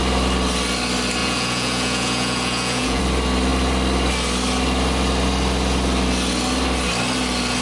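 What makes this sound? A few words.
tractor engine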